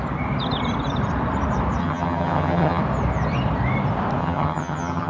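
Birds chirping faintly, short high calls scattered through, over a steady outdoor rumble and hiss.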